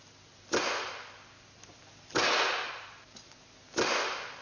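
Gasoline-and-air mixture ignited by a spark in a glass demonstration cylinder with a piston: three sharp bangs about one and a half seconds apart, each followed by a short fading rush.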